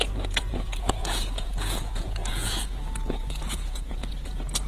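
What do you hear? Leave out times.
Wet chewing and mouth smacks with a busy run of small irregular clicks, as a man eats braised pork belly, rice and soft stewed starch noodles.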